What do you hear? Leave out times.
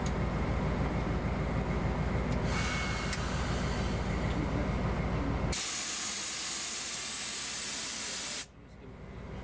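Diesel engine of a TEP60 passenger locomotive running steadily, heard inside the cab, with several bursts of compressed air hissing from the driver's brake valve.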